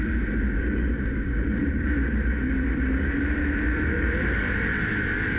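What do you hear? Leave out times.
Grand National race car engine running loud and steady, heard from inside the car's cockpit, its pitch rising and falling slightly.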